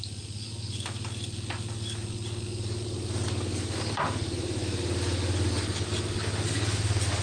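A steady low hum with a few overtones, growing slightly louder through the middle and easing near the end, with one sharp click about four seconds in.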